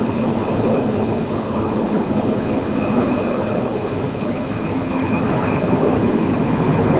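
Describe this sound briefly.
Jet airliner flying overhead.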